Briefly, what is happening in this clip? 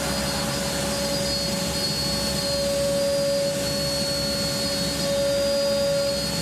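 Selexx Chief CNC router running with its dust extraction.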